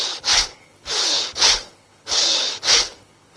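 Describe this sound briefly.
Bhastrika (bellows-breath) pranayama: forceful breaths in and out through the nose with a hissing friction sound in the nostrils.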